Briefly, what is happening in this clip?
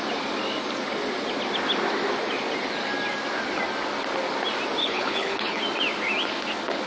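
Open-air background noise with birds chirping now and then, and a few sharp clicks.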